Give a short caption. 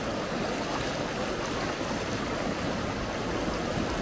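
The Gallatin River flowing, a steady rush of moving water with no break or change.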